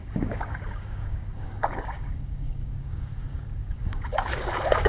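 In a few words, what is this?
fish splashing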